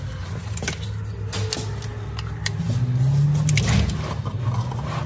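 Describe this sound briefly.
Scattered plastic clicks and handling knocks as a plastic quart bottle of engine oil is opened and brought to the fill funnel, over a low steady hum.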